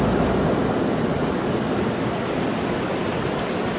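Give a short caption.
Shallow mountain river running over stones and boulders, a steady rushing of water.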